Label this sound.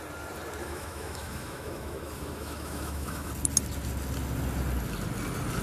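hose water spray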